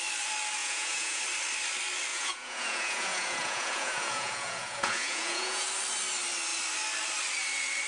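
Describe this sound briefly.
A saw cutting through wood.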